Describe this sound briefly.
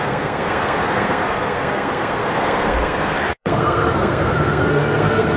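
Steady steel-plant machinery din.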